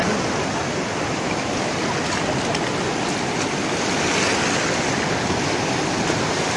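The Torsa River in flood, swollen by non-stop rain, rushing past the bank with a steady, unbroken sound of fast water.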